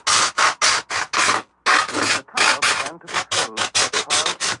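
Fine P800 sandpaper rubbed by hand over a small metal part clamped in a vise, in quick, even back-and-forth strokes about four a second, with a short pause near the middle.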